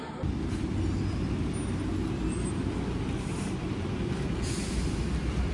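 Street traffic noise: a steady low rumble of passing road vehicles, with a couple of brief faint hisses.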